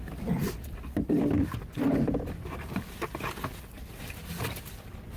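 Scattered light clicks and rustling from people moving about and handling things inside a van's cabin, with two short low hums about one and one and a half seconds in.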